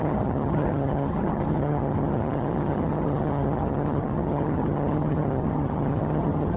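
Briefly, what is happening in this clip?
Wind rushing over the microphone of an action camera carried on a moving bicycle: a steady, loud, low rumble at riding speed.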